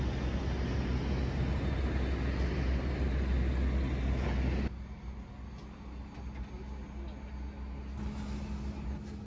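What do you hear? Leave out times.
Aircraft de-icing.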